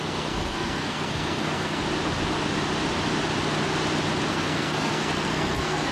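Steady, even rushing noise of open outdoor air, with a faint steady low hum beneath it.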